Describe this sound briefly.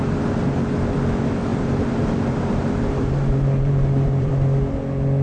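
Mercury jet outboard motor pushing an aluminium jon boat under way at a steady speed, with wind and water rushing past.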